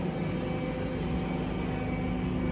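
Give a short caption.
Utility bucket truck's engine running steadily, a constant hum with a few held tones.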